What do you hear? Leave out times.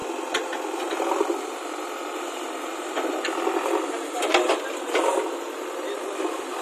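JCB 3DX backhoe loader's diesel engine running steadily, with a few faint knocks.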